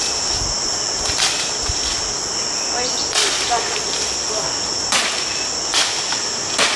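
Machete strokes cutting through cane and bamboo stalks: about five sharp chops, a second or two apart, over a steady high buzz of jungle insects.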